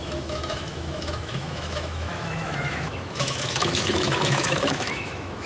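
Thick, sticky puli inji (tamarind-ginger curry) poured from a cooking pot into a steel pot, landing in a run of wet splashes for about a second and a half past the middle. Before that, a thin stream of ghee runs quietly into the empty steel pot.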